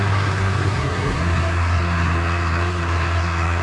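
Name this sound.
tractor engine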